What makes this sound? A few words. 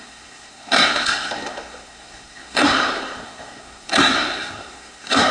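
knife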